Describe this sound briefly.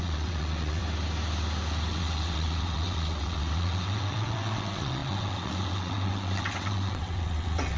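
Diesel engine of a truck-mounted DTH borewell drilling rig running steadily.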